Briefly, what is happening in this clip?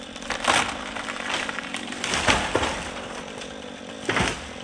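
Chainsaw running at full throttle.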